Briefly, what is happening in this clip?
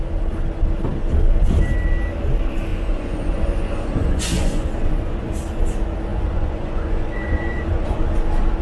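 Articulated BRT bus running along its busway, heard from inside the cabin: steady engine and road rumble under a constant hum.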